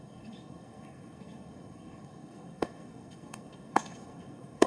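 Pickleball rally: paddles striking the hard plastic ball in sharp pops about a second apart, three loud hits starting about halfway through, with a fainter tick between the first two.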